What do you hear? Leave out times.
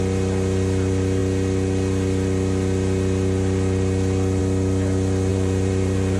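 Engine-driven welding machine running steadily at weld speed under the crackle of stick welding.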